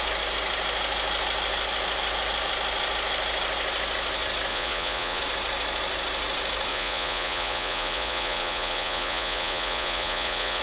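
Steady mechanical drone of a machine running continuously, with a thin high whine on top and no change in level.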